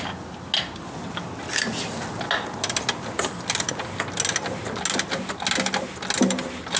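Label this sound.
ratchet wrench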